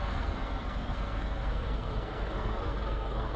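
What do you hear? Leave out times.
Heavy truck diesel engine idling steadily, a low, even rumble.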